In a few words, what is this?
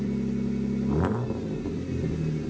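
car exhaust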